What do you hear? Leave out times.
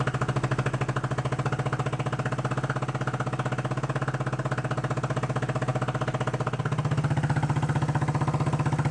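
1971 Honda CB350's air-cooled parallel-twin engine firing up and running steadily on its own. It is running mainly on the left cylinder with the right one barely firing, which the owner puts down to that side being flooded or its fuel mixture being far off.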